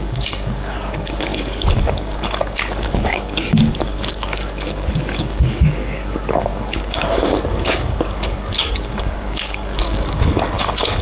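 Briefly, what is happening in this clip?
Close-miked eating sounds: wet chewing, lip-smacking and occasional crunching as efo riro with meat and semolina fufu is eaten by hand, with many short sharp smacks at irregular intervals.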